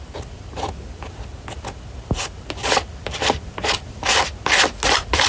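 Small plastic painting spatula dabbing and scraping wet acrylic paint on paper: a run of short, faint scrapes that come quicker and louder in the second half.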